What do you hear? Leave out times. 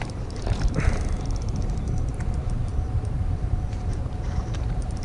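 Spinning reel on an ultralight rod clicking rapidly while a big fish, taken for a stingray, is played on it. Heavy wind rumble and a few handling knocks on the microphone run under it.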